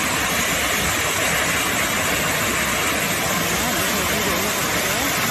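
Small waterfall pouring over rock ledges into a pool: a loud, steady rush of falling and splashing water.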